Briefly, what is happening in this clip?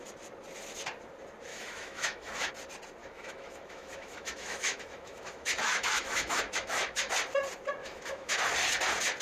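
Steel trowel scraping across decorative plaster on a wall, in runs of quick strokes with pauses between.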